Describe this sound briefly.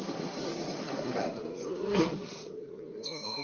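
Doors of a Kintetsu 9200 series train closing.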